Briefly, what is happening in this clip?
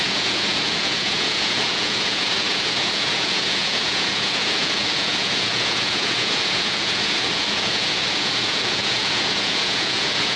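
Y81-series hydraulic scrap-metal baler running, its hydraulic power unit making a loud, steady, even noise while a compressed bale of shredded scrap is pushed out.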